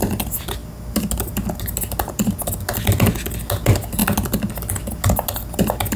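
Typing on the Google Pixelbook Go's Hush Keys laptop keyboard, keys built to make little sound: a quiet, irregular run of soft key clicks, with a short lull just before a second in.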